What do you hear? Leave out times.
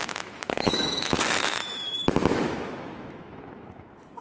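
Pyro Factory 'Troublemaker' firework cake firing after its fuse hisses: a rapid string of shots and loud salute bangs with crackle, and four whistles that fall in pitch.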